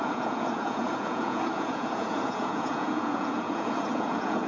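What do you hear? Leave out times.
HO-scale model freight train rolling past on its track across a trestle: a steady rumble of wheels on rail.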